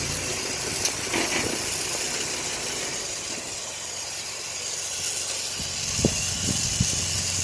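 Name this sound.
engine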